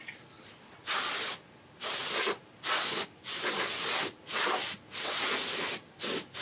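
Canned-air duster blowing dust out of a computer chassis in about eight short hissing blasts, starting a little under a second in.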